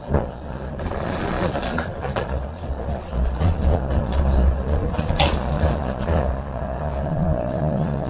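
Düwag GT8 articulated tram running along the track, heard from inside the driver's cab: a steady low rumble with scattered knocks and rattles of the wheels on the rails, and a motor whine that rises about halfway through and then holds.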